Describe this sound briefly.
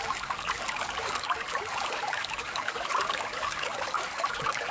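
Steady rain falling on grass, with single drops ticking.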